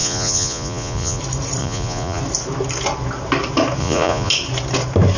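White wine poured from a carton into a Thermomix's steel mixing bowl, then a few light clicks of handling and a single louder knock near the end.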